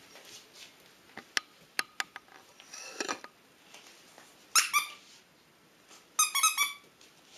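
Puppy play on a tile floor: light clicks and taps, then short high-pitched squeaks in three bursts, about three, four and a half and six and a half seconds in, the last a quick run of several squeaks.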